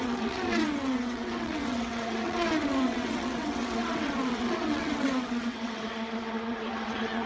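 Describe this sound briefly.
IndyCar race cars' twin-turbo V6 engines passing one after another at racing speed, each engine note dropping in pitch as the car goes by, about twenty passes in all over a steady hum.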